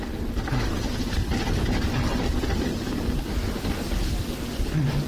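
Mountain bike ridden downhill on a trail: a steady rush of wind and tyre noise with continual rattling and clatter from the bike.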